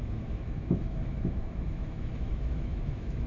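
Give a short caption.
A moving train heard from inside a passenger carriage: a steady low rumble with scattered irregular knocks and thuds from the running gear.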